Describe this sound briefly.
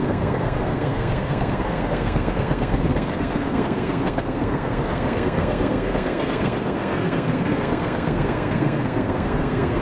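Tank cars of a freight oil train rolling past close by: a steady rumble of steel wheels on the rails with clickety-clack over the rail joints.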